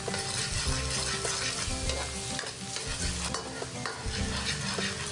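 Minced garlic sizzling in hot oil in a wok while a metal spatula stirs it and scrapes across the pan, the garlic being sautéed until golden brown.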